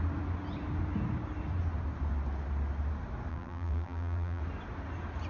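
Steady low mechanical rumble with a faint steady hum above it.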